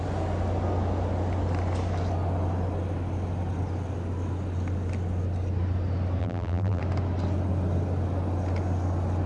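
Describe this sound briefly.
A steady low engine hum.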